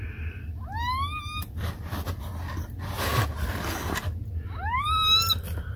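Newborn kittens crying: two high mews, each rising sharply in pitch and then holding, about half a second in and again near the end. These are the cries of very young kittens that, as the one filming sees it, have been left without their mother.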